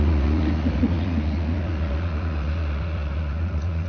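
Steady low hum, like a motor or machine running, holding level throughout.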